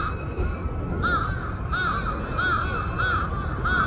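Crows cawing noisily in a fast run of short calls, about three a second, over a low steady rumble.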